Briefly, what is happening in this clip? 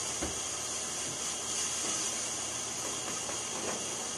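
Red canister vacuum cleaner running steadily with a constant hiss as its wand is worked over sofa upholstery by the window.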